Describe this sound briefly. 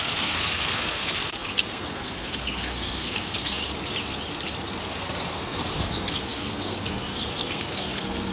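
Water running down a copper cup rain chain: a steady rush of trickling and splashing as it spills from cup to cup.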